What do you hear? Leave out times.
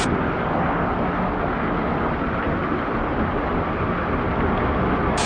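Waterfall pouring and splashing, heard from right beside the falling water as a loud, steady rush. Its brightness changes abruptly a few times.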